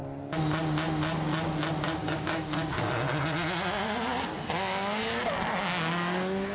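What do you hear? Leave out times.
Cars launching and accelerating hard down a drag strip, their engines revving up in rising pitch and dropping back at each gear change. The sound changes abruptly several times, from one car's run to another's.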